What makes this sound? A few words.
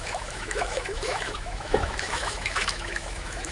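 water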